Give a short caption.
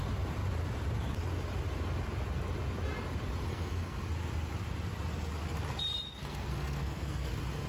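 Busy street traffic with a heavy engine rumble.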